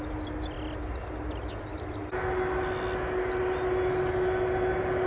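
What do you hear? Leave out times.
Airbus Beluga A300-600ST's General Electric CF6 turbofans running as the freighter rolls slowly along the runway: a steady engine whine over a low rumble.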